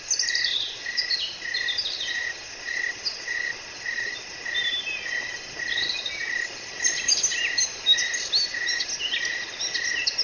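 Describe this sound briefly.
Forest ambience.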